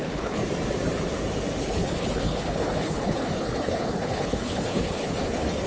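Shallow seawater swishing and splashing around hands gathering in a cast net: a steady rushing noise.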